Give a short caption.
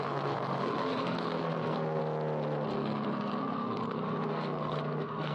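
Racing vehicle engines running at a race circuit.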